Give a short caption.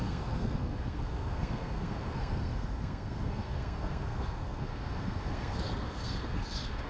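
City street traffic: vehicles running steadily.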